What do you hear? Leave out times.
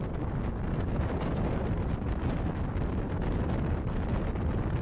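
Heavy wind buffeting the microphone of a phone held out of a moving passenger train, over the coach's steady running noise on the rails.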